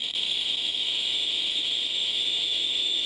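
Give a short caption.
Geiger counter (Radiation Alert Inspector EXP with pancake probe) clicking at the radium paint of an old luminous watch dial. The clicks come so fast, around 59,000 counts per minute, that they merge into a continuous high buzz.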